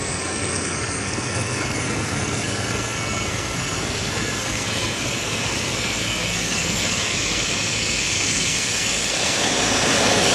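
Twin-turbine helicopter, a Eurocopter EC135 medical trauma helicopter, running on the ground with its rotor turning. A high turbine whine rises slowly in pitch, and the rotor noise grows louder about nine and a half seconds in as it powers up for takeoff.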